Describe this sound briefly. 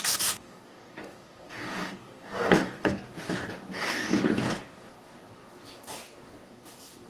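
Sandpaper rubbed quickly back and forth along the edge of a pine board, in several bursts of scraping strokes.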